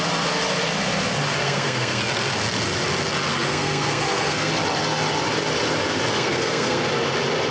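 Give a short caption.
A pack of small winged sprint cars racing on a dirt oval, their engines running at high revs in a continuous, wavering drone.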